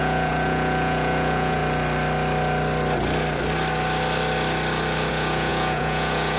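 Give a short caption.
Small gas engine of a County Line hydraulic log splitter running steadily and evenly.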